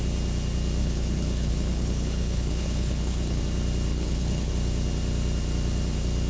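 Steady low electrical hum and buzz with a faint thin high whine, unchanging throughout: background noise of a videotape recording over a blank black picture.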